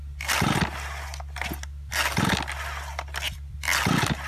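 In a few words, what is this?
chainsaw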